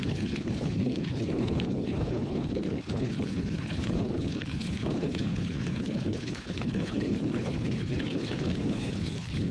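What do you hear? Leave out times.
Wind buffeting the microphone of a camera riding on a moving bicycle, with the bike rumbling and rattling over a rough dirt track.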